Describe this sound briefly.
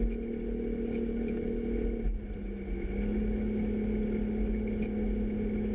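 Motorboat engine running steadily at speed, with the wake rushing behind.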